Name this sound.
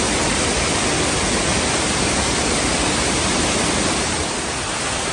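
stream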